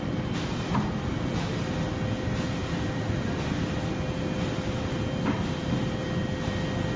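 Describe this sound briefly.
Müller Martini Presto saddle stitcher running in production.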